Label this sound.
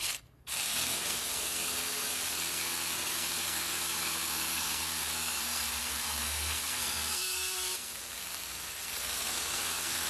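mini chainsaw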